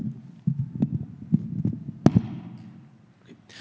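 Microphone handling noise: a run of dull thumps and knocks, with one sharp knock a little over two seconds in as the loudest.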